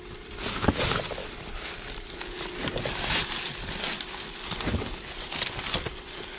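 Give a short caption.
Plastic trash bags rustling and crinkling as items in a dumpster are pushed around and shifted by hand, with scattered knocks and a few heavier thumps.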